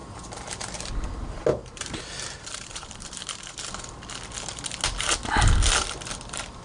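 Foil wrapper of a Panini Prime Racing trading-card pack being torn open and crinkled, faint, with a sharp tick about one and a half seconds in and a louder rustle near the end as the cards are pulled out.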